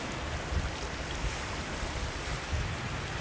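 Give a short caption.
Wind buffeting the microphone in gusts, over a steady wash of shallow sea water.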